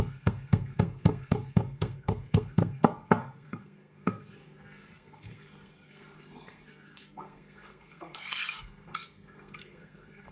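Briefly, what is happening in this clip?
A pestle pounding avocado into a fine mash in a bowl, knocking against the bowl.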